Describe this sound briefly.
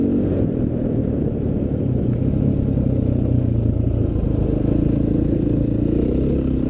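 Off-road motocross bike engine heard from on board, its pitch repeatedly rising and falling as the throttle is opened and closed through the corners and ruts of a dirt track.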